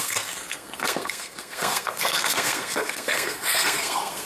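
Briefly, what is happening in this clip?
A cardboard box being opened and handled: many short scrapes and taps of the flaps, with crinkling of the plastic wrapping and tissue paper as the contents slide out.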